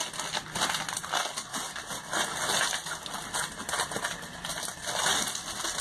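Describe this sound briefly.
Plastic wrapping crinkling and rustling in irregular crackles as it is handled.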